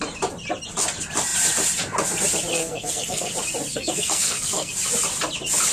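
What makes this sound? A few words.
chicken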